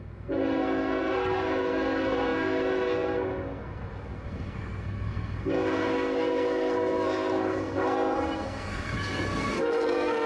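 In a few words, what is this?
freight train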